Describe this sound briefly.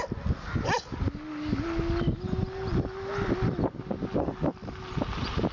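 House crows cawing over a busy outdoor background of many short clicks and knocks.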